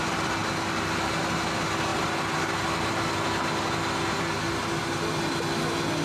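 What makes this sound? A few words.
kitchen fan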